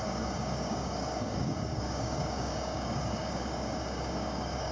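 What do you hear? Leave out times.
Komatsu PC78 excavator's diesel engine running steadily under hydraulic work.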